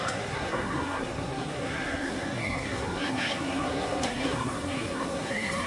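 Carnival thrill ride running, its machinery giving a steady low hum, with riders' shouts and screams rising and falling over the crowd noise of the fairground.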